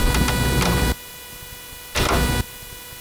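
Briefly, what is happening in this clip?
A quick run of clicks with a short clatter.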